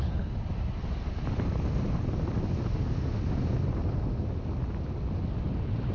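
Wind buffeting the microphone: a steady, low rumble of rushing air.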